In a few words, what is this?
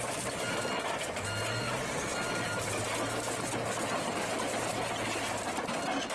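reversing alarm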